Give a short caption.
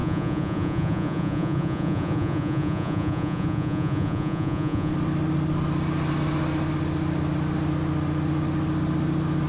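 An engine running steadily with an even, low hum.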